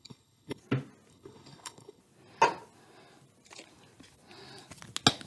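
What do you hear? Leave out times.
Small objects being handled and knocked against a table.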